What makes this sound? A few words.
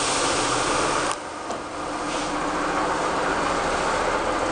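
metro train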